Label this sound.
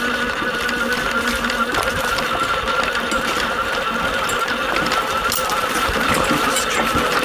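electric motor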